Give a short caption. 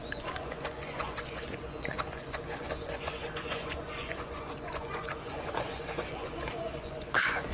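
Close-up chewing and wet mouth sounds of someone eating soft food by hand, boiled greens and smoked fish.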